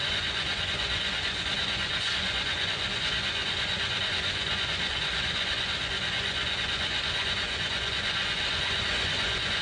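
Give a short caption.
P-SB7 spirit box sweeping the radio band, a steady rush of static with two sharp clicks.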